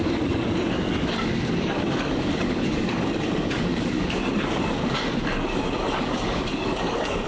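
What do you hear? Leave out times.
Container train's wagons rolling past close by: steady wheel-on-rail rumble with scattered clicks from the wheels over rail joints.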